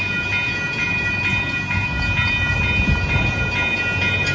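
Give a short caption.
Double-stack container train rolling past at trackside: a steady low rumble of steel wheels on rail with irregular clicks and knocks from the wheels over the track. A steady high-pitched tone rings above it.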